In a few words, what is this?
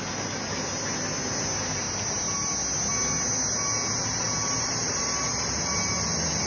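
insects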